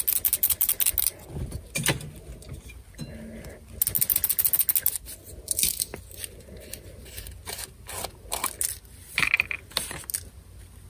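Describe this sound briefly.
Small glass hobby-paint jars being handled on a workbench.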